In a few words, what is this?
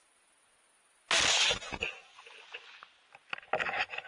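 gunshot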